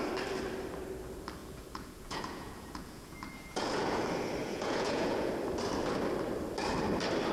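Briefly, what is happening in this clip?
Tennis ball struck by rackets and bouncing on the court, each knock echoing in a large indoor tennis hall.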